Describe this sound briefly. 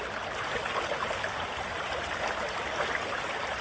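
River water rushing over a shallow rocky rapid: a steady, unbroken rush of white water.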